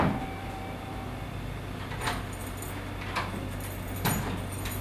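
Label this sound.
keys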